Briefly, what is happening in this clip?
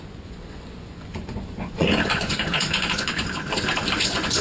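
Phillips screwdriver and small metal and plastic parts clicking and scraping as the screws are backed out of a shower valve body.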